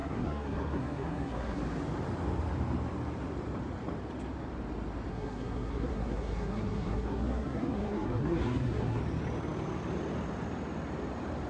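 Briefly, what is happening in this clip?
City street traffic: a steady low rumble of motor vehicles going by.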